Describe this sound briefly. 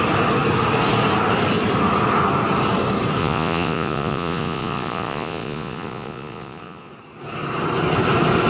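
Propane weed torch burning with a steady rushing roar as its flame is played over the bases of cut barberry stems.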